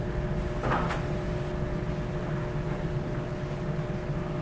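Steady low hum of room tone with a faint steady tone through it, and one brief soft sound about a second in.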